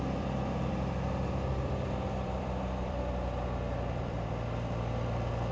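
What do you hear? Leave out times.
Can-Am Spyder RT engine running steadily at about 2,500 rpm while cruising at around 35 mph, with wind and road noise rushing past the microphone.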